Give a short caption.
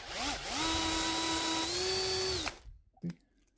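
Cordless drill boring a hole through an RC boat motor's water-cooling jacket: a few short spin-ups.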